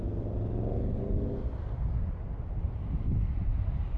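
Road traffic: a motor vehicle's engine, its pitch rising a little over the first second and a half, over a steady low rumble.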